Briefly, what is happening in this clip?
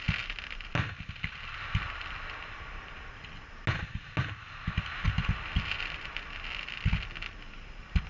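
Ground-launched fireworks firing: irregular sharp bangs over a steady hiss.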